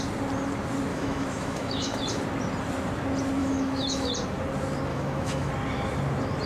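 Small birds chirping, a quick cluster of short high notes every couple of seconds, over a faint steady low hum and background noise.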